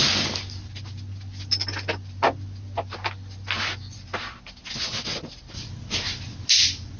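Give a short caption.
Unboxing: a cardboard box handled and opened, its flaps and contents scraping, with scattered knocks and clicks.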